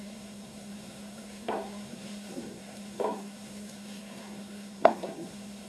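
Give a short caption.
Sparse wet clicks and taps against a ceramic bowl as a potato cheese ball is dipped in egg batter.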